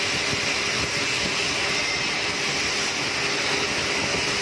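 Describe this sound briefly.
Bridgeport CNC drilling machine running a drilling cycle under flood coolant: a steady machine hum with a strong hiss of coolant spraying and splashing over the work, unchanging throughout.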